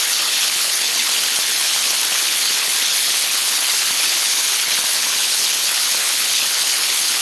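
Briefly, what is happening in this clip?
Steady, unchanging hiss, strongest in the high range, with no clicks, knocks or other events standing out.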